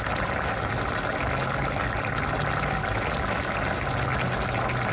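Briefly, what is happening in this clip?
Rice and chicken broth bubbling at a boil in a steel pot, a steady watery hiss as the grains cook down and soak up the water before being steamed on dum.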